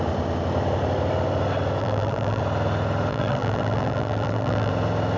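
Cruiser motorcycle's engine running at a steady speed while riding, heard from on the bike.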